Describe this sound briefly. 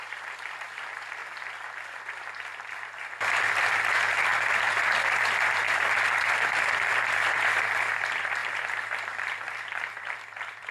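Audience applauding in a hall.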